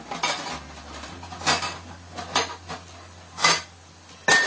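Glass jars knocking and clinking against each other and the aluminium pot as they are squeezed in to steam-sterilise. About five separate knocks, the loudest near the end with a brief glassy ring.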